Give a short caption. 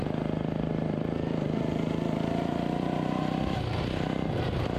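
Small single-cylinder go-kart engine running hard on a lap, its pitch rising and falling again and again as the kart speeds up and slows for turns.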